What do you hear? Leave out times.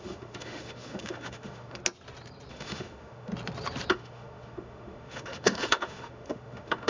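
Plastic moisture barrier sheet being peeled off a truck's inner door panel.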